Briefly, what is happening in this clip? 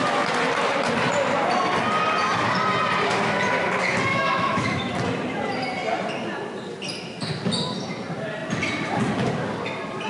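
Basketball game sounds in a gymnasium: a ball bouncing on the hardwood floor amid indistinct chatter and calls from spectators, all echoing in the hall.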